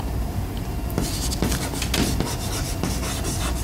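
Chalk writing on a blackboard: faint scratching with light taps of the chalk as a word is written, starting about a second in.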